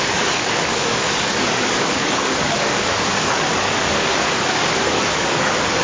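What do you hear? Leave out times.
Decorative fountain: many small water jets splashing into a stone basin, a steady rushing hiss that stays even throughout.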